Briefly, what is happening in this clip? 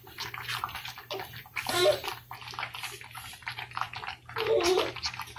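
Thick cornmeal porridge simmering in a pot, its bubbles plopping and popping in many small, irregular pops.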